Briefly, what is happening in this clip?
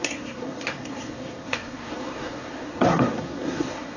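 Scattered light metallic clinks and taps of gearbox parts and hand tools being handled on a workbench.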